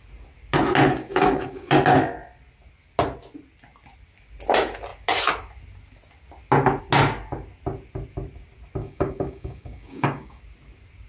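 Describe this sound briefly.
Plastic clicks and knocks of Stampin' Up! ink pad cases and a clear acrylic stamp block being handled and opened.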